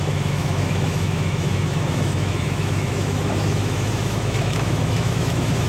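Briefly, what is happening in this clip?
Semi truck's engine running steadily while driving, heard from inside the cab.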